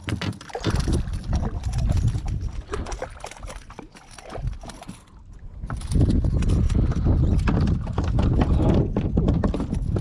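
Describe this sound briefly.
Wind buffeting the microphone in two long gusts, over clicking and rattling from an ultralight spinning reel being cranked to bring in a small jack.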